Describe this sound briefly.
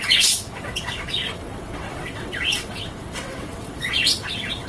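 Several budgerigars chattering, with a run of short chirps and several sharper, louder calls. Late on there is a brief held whistle.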